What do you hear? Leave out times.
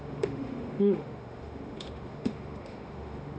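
Close-up eating sounds: soft chewing and small mouth and fork clicks.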